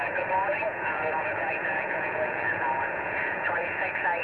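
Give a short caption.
A distant station's voice coming in over 11-metre CB radio on a long-distance contact, heard through a Cobra 148 CB radio's speaker. The voice sounds thin and narrow and is hard to make out over a steady hiss of band noise.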